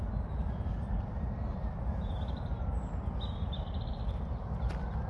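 A distant siren wailing slowly up and down, over a steady low rumble, with short bird chirps a few times.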